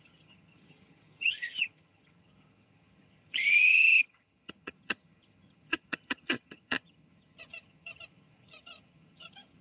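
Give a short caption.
Waterfowl honking.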